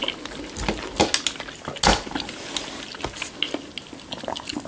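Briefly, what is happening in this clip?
Wet eating sounds of Kyoho grape jelly balls being sucked and chewed.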